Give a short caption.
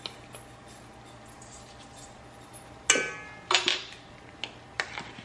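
A metal measuring spoon clinking against a stainless steel mixing bowl.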